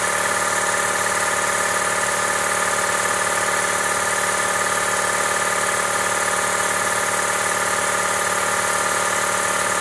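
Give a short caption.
A machine running steadily: an even mechanical drone with several fixed, high whining tones and no change in speed or level.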